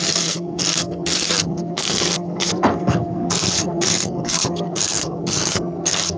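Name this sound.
arc welding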